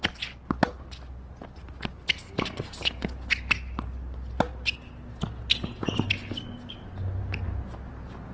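Tennis rally on a hard court: tennis balls struck by rackets and bouncing, many sharp pops at an uneven pace, with players' shoes scuffing and squeaking on the court between shots.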